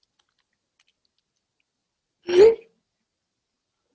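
A single short vocal sound from a person, under half a second long with a brief upward lift in pitch, about two and a half seconds in; otherwise quiet.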